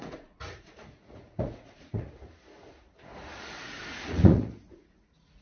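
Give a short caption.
Polystyrene packing pieces and cardboard being handled while unboxing a TV.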